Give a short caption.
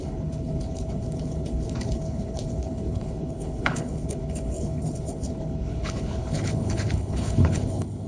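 Home kitchen cooking sounds: light clicks and taps of handling over a low steady hum.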